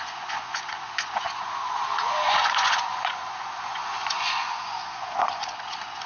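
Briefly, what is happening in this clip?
Ratchet wrench clicking in several rapid runs as the bolts of an ATV plow mount are tightened from underneath, with small metal clinks of nuts and hardware in between. The sound is thin, with no low end.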